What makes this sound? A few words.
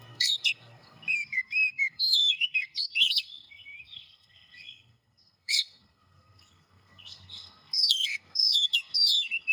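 magpie-robin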